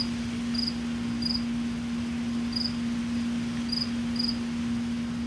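A cricket chirping in short, high single chirps, spaced unevenly about half a second to a second apart, over a steady low hum.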